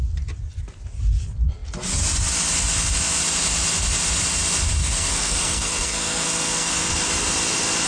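Sun Joe SPX3000 electric pressure washer starting up about one and a half seconds in and then running steadily: a motor-and-pump whine under the loud hiss of a wide 40-degree fan spray hitting concrete steps. Before it starts there is only a low rumble.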